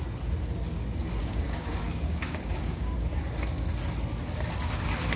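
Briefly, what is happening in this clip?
Shopping cart rolling across a hard store floor: a steady low rumble, with a few faint clicks and rattles.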